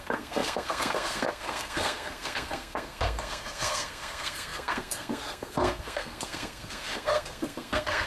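Wooden shelf frames and a plank being handled and stood up: a string of knocks and scrapes of wood on wood, with a dull thump just after three seconds and the loudest knock near six seconds.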